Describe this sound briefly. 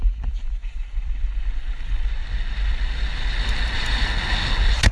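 Mountain bike running fast down a steep concrete dam face, heard from a helmet camera: tyre rumble over the concrete.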